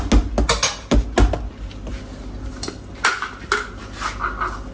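A quick run of light knocks and taps from a plastic blender bowl and other kitchen containers being handled on a countertop through the first second and a half, then a few scattered clicks and clatters.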